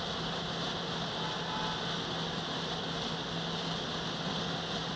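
W 50 compact cold milling machine with its 4.1-litre diesel engine running steadily while it mills asphalt: a continuous drone with a constant low hum underneath and no breaks.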